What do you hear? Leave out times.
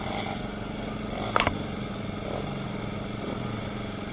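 Enduro motorcycle engine running at a steady, unchanging pitch, with a few short, sharp knocks and clatters over it.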